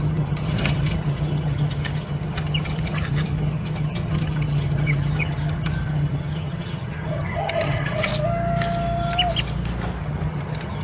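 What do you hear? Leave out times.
Ducklings feeding: sharp clicks of bills pecking at the feed dish and a few short high peeps, over a steady low hum.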